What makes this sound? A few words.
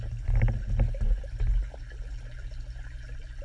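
underwater camera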